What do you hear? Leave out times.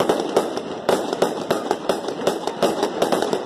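Aerial fireworks going off in a dense barrage.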